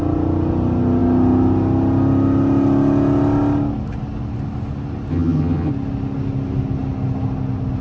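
Dodge Challenger Scat Pack's 6.4-litre HEMI V8 pulling under acceleration, heard from inside the cabin, its pitch climbing slightly. About four seconds in it eases off to a steadier, quieter cruising drone.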